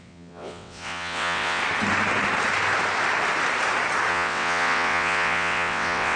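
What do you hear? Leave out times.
Audience applauding: a few soft knocks.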